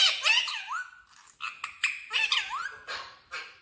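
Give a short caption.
Pet talking parrot calling and chattering in a string of short bouts, its voice sliding up and down in pitch, with brief pauses between bouts.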